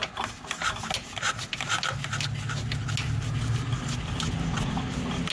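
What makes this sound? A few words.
wire terminal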